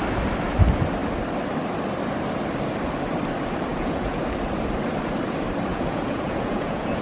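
Steady rush of a shallow river running over a stony bed, with a brief low thump about half a second in.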